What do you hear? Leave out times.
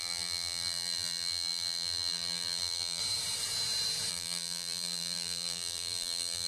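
Sukhoi Su-30SM fighter jets taxiing with their AL-31FP turbofan engines at low power. The sound is a steady high-pitched whine over a loud hiss.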